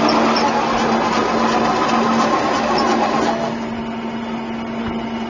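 Small electric drive of a scale-model Voith tractor tug whirring steadily over a constant hum. It drops away about three seconds in as the tug moves off.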